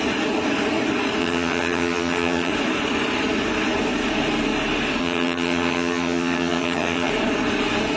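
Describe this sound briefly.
Handheld gas blowtorch burning with a loud, steady rush of flame as it melts cheese on a plate of food.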